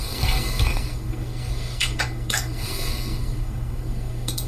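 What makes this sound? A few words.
computer mouse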